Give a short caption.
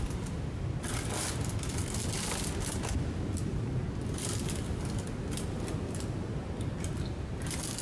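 Close, crackly rustling and crinkling as hands handle something, coming in irregular bursts.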